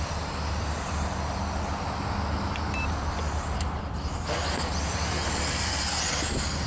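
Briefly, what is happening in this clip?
Wind buffeting the microphone in a breeze of about 15 mph: a steady, flickering low rumble under an even rushing hiss.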